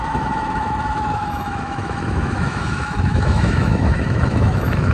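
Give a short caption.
Electric dirt bike's motor whining as it is ridden.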